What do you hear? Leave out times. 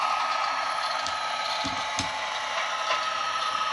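Diesel engine sound from the ESU DCC sound decoder in a Hornby Class 67 model locomotive, played through small 20x20 mm speakers, so it is thin and without bass: a steady running clatter with a high whine. Light clicks from the model's wheels on the track are scattered through it.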